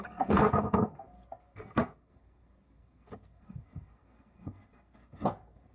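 A hammer striking wood in quick, even blows, about three a second, which stop about half a second in. A few scattered, lighter wooden knocks follow, the last and loudest near the end.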